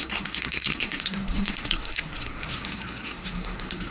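Crinkly foil candy wrappers being twisted open by hand: a run of sharp, irregular crackles, thicker in the first couple of seconds and sparser after.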